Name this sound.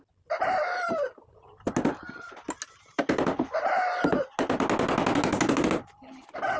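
chicken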